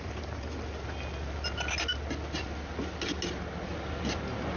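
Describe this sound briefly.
A metal ladle clinking and scraping against a metal pan as a vegetable soup is stirred.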